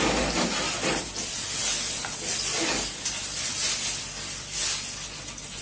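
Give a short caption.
A spoon stirring and scraping a cocoa, sugar and milk mixture in a small pot on the stove while the sugar dissolves.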